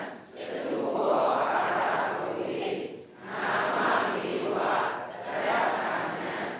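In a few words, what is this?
group recitation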